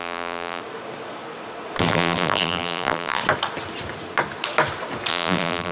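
Table tennis rally: the plastic ball clicks sharply off the bats and table in quick, uneven succession, starting about one and a half seconds in after a quiet hall.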